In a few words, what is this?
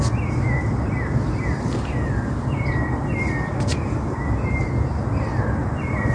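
animal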